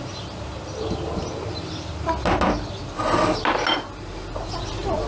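A spatula knocking against a stainless steel cooking pot as butter is put into it: two sharp clacks about two seconds in and two more about a second later.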